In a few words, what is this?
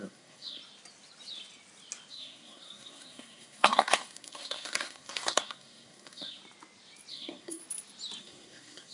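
animal calls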